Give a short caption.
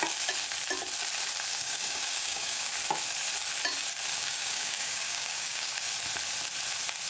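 Chopped green beans and carrots sizzling steadily in hot oil in a steel pot as they are stirred, with the spoon scraping and knocking against the pot now and then.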